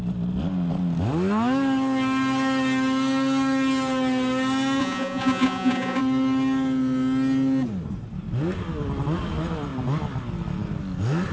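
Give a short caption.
Polaris 800 Assault snowmobile's two-stroke engine idling.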